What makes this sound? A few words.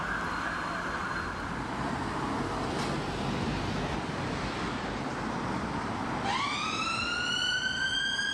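siren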